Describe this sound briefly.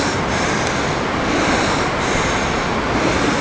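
Footsteps rustling through dry fallen leaves in oak woodland.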